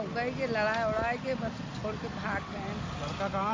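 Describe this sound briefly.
A woman talking, with the steady noise of road traffic underneath.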